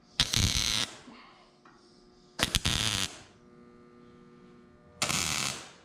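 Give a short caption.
An angle grinder running on after a cut.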